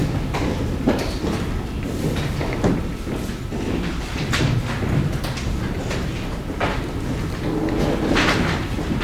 Place de la République, Strasbourg, Frankreich - bnu library
library, reading room, near central staircase, steps, announcement: "bibliotek is overcrowded".